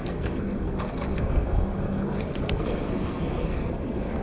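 Wind on the microphone and water sloshing, with a few light clicks and splashes in the first three seconds as a small bream is reeled to the surface on a spinning reel.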